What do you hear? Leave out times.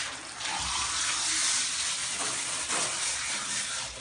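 Water spraying from a hand-held pistol-grip sprayer onto a wet dog's coat in a stainless steel grooming tub, a steady hiss that stops briefly a few times.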